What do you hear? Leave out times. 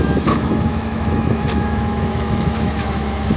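Hitachi UH083 long-reach excavator working, its diesel engine a steady drone under load.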